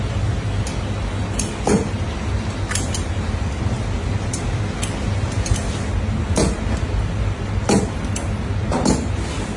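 Large kitchen scissors snipping through a raw black chicken carcass, giving sharp metallic clicks spaced a second or more apart, with fainter snips between.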